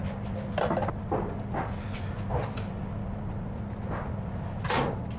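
Scattered light knocks and clicks from decorations and tools being handled on a cake-decorating counter. The loudest come about a second in and near the end, over a steady low electrical hum.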